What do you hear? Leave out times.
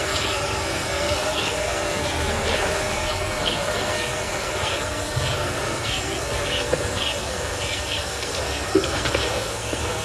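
Outdoor bush ambience.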